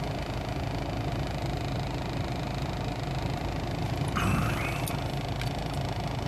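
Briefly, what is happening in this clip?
Steady low hum inside a car cabin while a man gulps chocolate milk from a bottle.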